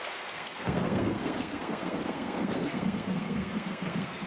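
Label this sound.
thunderstorm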